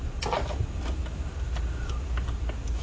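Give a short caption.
Small screwdriver driving screws into a laptop's bottom cover: scattered faint clicks and taps of the driver tip and screws.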